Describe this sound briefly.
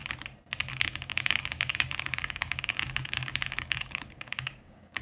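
Fast, continuous typing on a QK65 gasket-mounted custom mechanical keyboard with lubed and filmed Banana Split linear switches, an FR4 plate, case foam and GMK keycaps.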